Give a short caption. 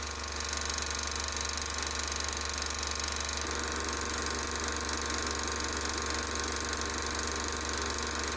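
16mm cine projector running.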